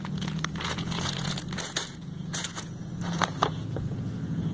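Clear plastic packaging bag crinkling and crackling as it is handled, in scattered irregular crackles over a steady low hum.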